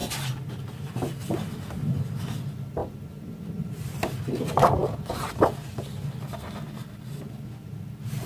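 Large 30×30 cm sheets of patterned scrapbooking paper being handled and turned over, rustling and sliding with scattered soft taps, a few louder rustles near the middle and the end. A low steady hum runs underneath.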